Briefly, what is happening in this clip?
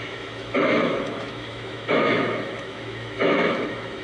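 Postwar Lionel O-gauge train rolling slowly along three-rail track.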